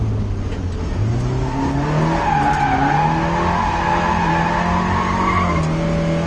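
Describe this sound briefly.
Inside the car: a SEAT 1430's engine is driven hard.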